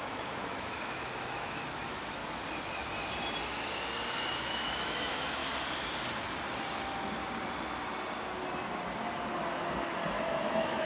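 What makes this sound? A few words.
tram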